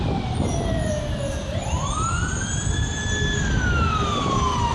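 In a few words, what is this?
fire engine siren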